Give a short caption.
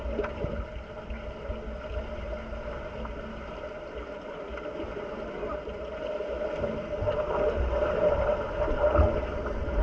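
Underwater pool sound picked up by a camera below the surface: a steady hum over low, muffled rumbling and swishing from swimmers and bubbles, with scattered sharp clicks and knocks.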